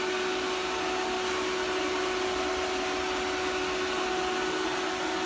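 Steady machinery hum with a constant mid-pitched tone over an even hiss, unchanging throughout.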